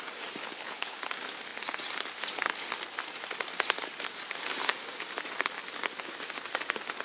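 Light rain pattering faintly, with many small irregular ticks of drops.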